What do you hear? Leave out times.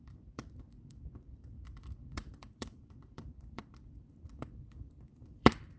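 Wood campfire of split logs crackling, with irregular sharp pops over a low steady rumble.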